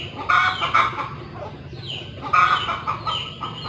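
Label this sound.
chicken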